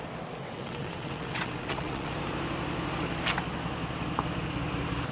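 Idling SUV engines with steady traffic noise, and a few sharp clicks over it. The sound changes abruptly near the end.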